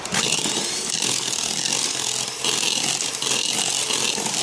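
Electric hand mixer starting a moment in and running, its beaters whisking thick, fluffy egg-and-sugar sponge batter with freshly added oil. The whir swells and dips several times as the beaters move through the batter.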